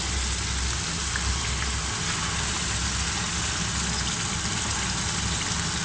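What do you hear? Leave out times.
Rice in oily gravy sizzling steadily in a wide pan on a gas burner as it is stirred with a wooden spatula.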